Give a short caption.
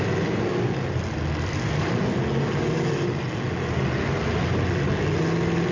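Several demolition derby cars' engines revving at once, their pitches rising and falling over one another continuously.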